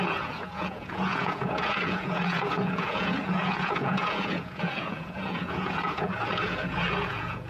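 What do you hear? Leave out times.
A long metal ladle stirring thick semolina halwa in a large aluminium pot, in repeated scraping strokes.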